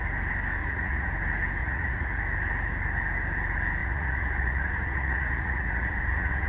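A dense chorus of frogs calling, so many voices that it runs together into one steady high trill, over a low steady rumble.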